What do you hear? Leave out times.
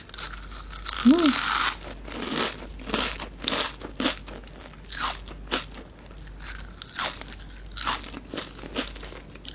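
Thin, crispy snack chips bitten and chewed close to the microphone.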